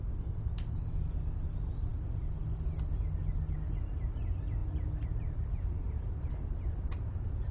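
Wind buffeting the microphone: a loud, low, fluctuating rumble, with three sharp clicks spread through it.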